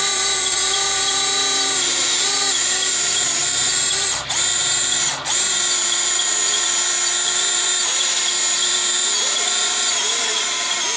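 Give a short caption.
Electric motors of a toy RC excavator whining as its arm and bucket move, the pitch shifting as motions start and stop.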